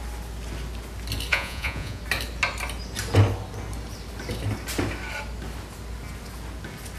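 Scattered light knocks and clicks as a wooden honey frame is handled and set into the basket of a stainless-steel two-frame hand-crank honey extractor, with one heavier thump about three seconds in.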